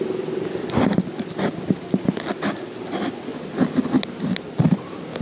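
A run of irregular sharp clicks and rustles, densest from about half a second in until near the end, over a faint steady hum.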